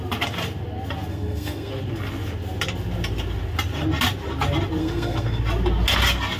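Light metallic clicks and scrapes as a screwdriver works a steel strip loose on a room heater's sheet-metal reflector, with one sharper clink a little after five and a half seconds in. A low steady hum runs underneath.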